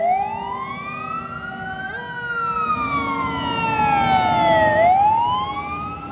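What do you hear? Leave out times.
Fire truck siren.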